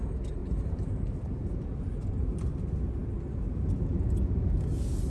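Steady low road and engine rumble of a car driving at speed, growing slightly louder near the end, with a brief rush of hiss close to the end.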